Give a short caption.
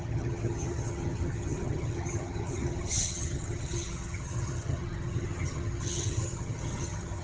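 Steady low rumble of a moving train heard from inside the passenger carriage, with a few short sharp clicks scattered through it.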